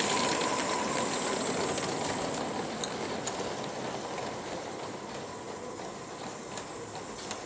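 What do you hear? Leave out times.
G-scale live-steam model locomotive running with its small carriages and wagons: a steady hiss with the wheels clicking and rattling on the track.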